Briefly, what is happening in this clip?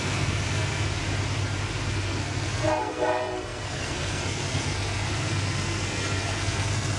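CSX freight train's diesel locomotive running with a steady low drone as it approaches and passes, its horn sounding short chord blasts.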